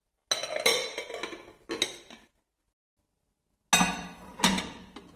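A glass lid clinking down onto a glass bowl, three ringing clinks. Then two knocks as the covered glass bowl is set down inside a microwave.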